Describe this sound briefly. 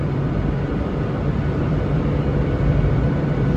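Great Western Railway Class 802 bi-mode train drawing slowly into a terminal platform, its running noise growing steadily louder as it approaches.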